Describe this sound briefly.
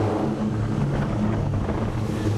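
Freshly rebuilt Chevrolet 327 small-block V8 with a roller cam, idling.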